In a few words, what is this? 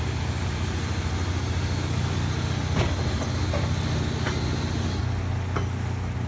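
boat engine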